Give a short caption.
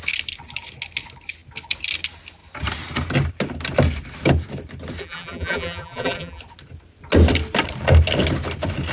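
Scattered metallic clicks, clinks and knocks as locking pliers grip and work a hose clamp on a coolant reservoir hose.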